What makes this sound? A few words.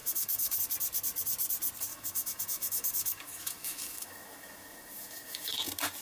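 sandpaper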